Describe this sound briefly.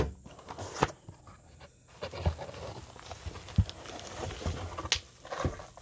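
Cardboard box being handled and opened: irregular taps, knocks and scrapes on the cardboard, with rustling of packing material.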